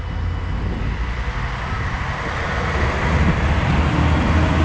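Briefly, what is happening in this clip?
Alstom Coradia LINT 41 diesel multiple unit approaching and passing close by.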